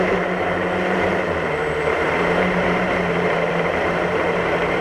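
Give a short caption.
DJI Phantom quadcopter's motors and propellers humming steadily, heard up close from the camera mounted on the drone.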